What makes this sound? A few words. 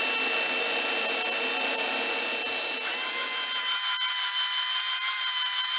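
sander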